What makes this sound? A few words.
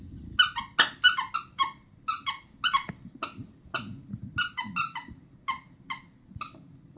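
squeaky toy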